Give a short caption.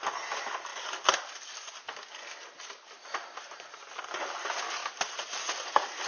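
Plastic shrink wrap on a cardboard collector's box crinkling and crackling as the box is handled and the wrap worked at.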